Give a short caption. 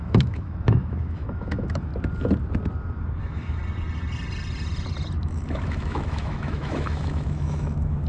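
A hooked redfish fought to the side of a kayak: splashing at the surface, short whirring bursts of the reel being wound, and a few sharp knocks on the kayak, over a steady low rumble.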